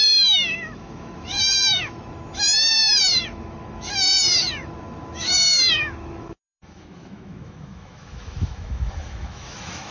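A cat meowing five times, each meow rising then falling in pitch, about a second apart. The meows stop abruptly about six and a half seconds in, leaving only faint low noise.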